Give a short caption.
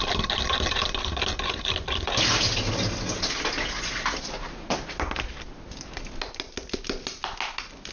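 Kitchen food-prep sounds: scattered clinks and taps of a spoon against glass and ceramic bowls, and liquid seasonings being poured and stirred.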